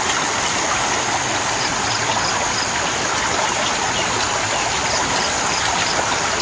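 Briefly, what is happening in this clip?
A river in flood, its fast water flowing with a steady, even rushing noise.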